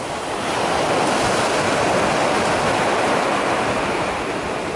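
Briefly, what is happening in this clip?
Small ocean waves breaking and washing up onto a sandy beach.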